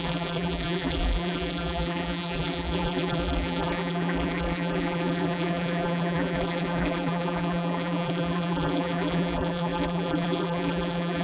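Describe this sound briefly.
Heavy-duty vertical lathe running, its tool cutting a large metal ring on the turning table. A steady hum sits under dense, unbroken cutting noise.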